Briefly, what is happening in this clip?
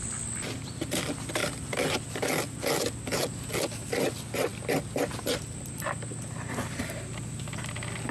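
Domestic geese calling on a pond.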